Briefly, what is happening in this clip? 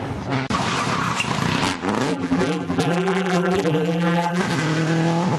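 Subaru Impreza WRC rally car's turbocharged flat-four engine at full throttle, its note climbing and dropping back through quick gear changes several times as the car passes.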